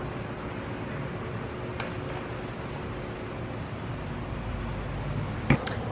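Steady fan-like hiss and hum, with one faint click about one and a half seconds in.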